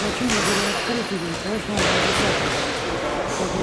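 Voices talking in a large, echoing boxing gym, with a couple of dull thuds of gloved punches landing, about half a second and two seconds in.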